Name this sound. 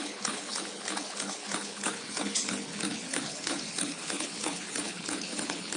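ceiling fan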